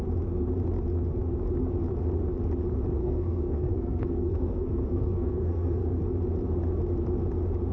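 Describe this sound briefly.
Steady, loud rumble of wind buffeting and road vibration on the microphone of a GoPro Hero5 Session action camera mounted on a road bike while riding.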